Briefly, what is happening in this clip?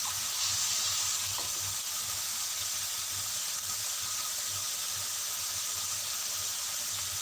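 Beef and cucumber frying in a stainless steel wok: a steady sizzle, with a few faint clicks along the way.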